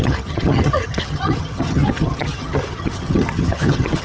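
Knocks and rubbing from a phone being handled and swung about, with faint voices of a group in the background.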